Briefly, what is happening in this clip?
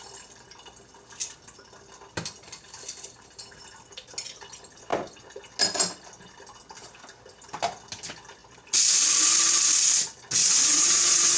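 A kitchen faucet runs in a thin stream, with scattered clinks of mugs and utensils on the counter.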